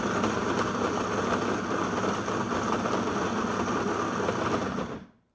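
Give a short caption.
Vitamix blender running on a thick avocado-and-cashew sauce.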